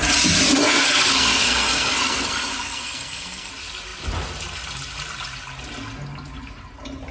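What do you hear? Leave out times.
Commercial flushometer toilet flushing.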